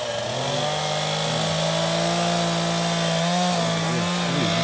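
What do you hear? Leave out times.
STIHL MS 251 two-stroke chainsaw revving up and running at high revs as it cuts into the base of a tree trunk.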